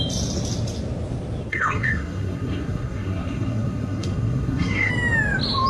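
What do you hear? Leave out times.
Laughingthrushes calling.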